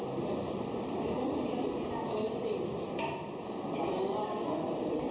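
Indistinct chatter of many voices in a room, steady throughout, with one brief knock a little over halfway through.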